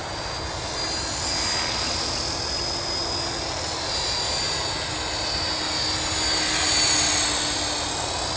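Align T-Rex 450 electric RC helicopter in flight: a steady high-pitched motor and rotor whine that rises and falls in pitch as it manoeuvres, growing loudest a little after six and a half seconds in.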